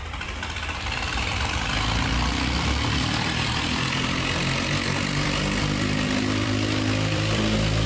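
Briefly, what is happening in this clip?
Swaraj 855 tractor diesel engines running hard.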